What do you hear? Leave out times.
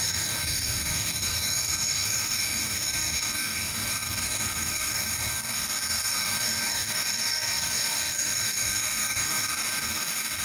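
HOn3 brass model of a GE 50-ton diesel locomotive running on track: a steady high whine from its replacement can motor and heavily reduced gearing.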